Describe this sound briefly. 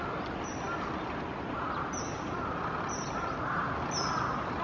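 Steady outdoor background noise.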